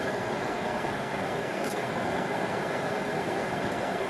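Steady mechanical background noise, like a running motor or fan, with a faint high click about two seconds in.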